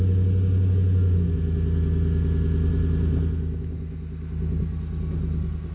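Pickup truck engine idling just after starting, running at a raised idle for about two seconds and then settling a little lower and steady.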